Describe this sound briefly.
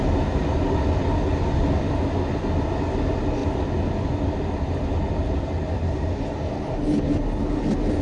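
Train running at speed, heard from inside the locomotive cab: a steady drone of the traction and running gear.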